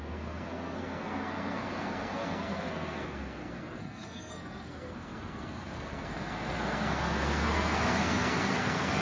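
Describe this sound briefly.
CNG garbage truck's engine running and pulling away, its pitch rising through the gears with several shift breaks, loudness swelling and fading as the truck passes.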